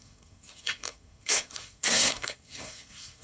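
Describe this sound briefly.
Magazine paper being torn by hand in several short rips.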